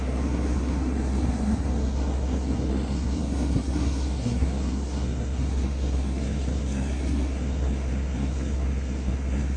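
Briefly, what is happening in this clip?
Steady low drone of diesel construction machinery engines running, unbroken throughout.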